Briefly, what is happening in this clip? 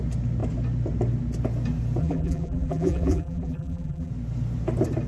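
Open rear differential running with its cover off: the ring and pinion turn over a steady low drivetrain hum, with irregular light clicks and knocks coming through.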